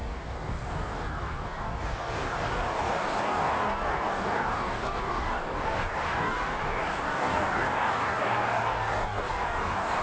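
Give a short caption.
Road traffic: cars passing on a wide road, their tyre and engine noise swelling and fading one after another, with wind rumbling on the microphone.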